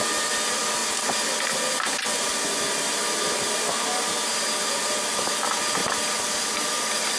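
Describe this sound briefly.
Light, sharp clicks and taps from hand work with a utility knife and painter's tape on a small metal part, about a dozen scattered irregularly, a few in quick pairs, over a steady background hiss with a faint hum.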